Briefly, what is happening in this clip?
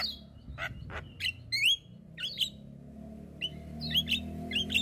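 Javan myna calling.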